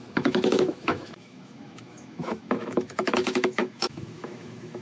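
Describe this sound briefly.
Wooden mallet knocking on wooden stool parts.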